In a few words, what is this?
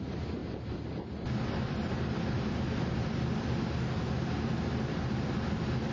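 wind and boat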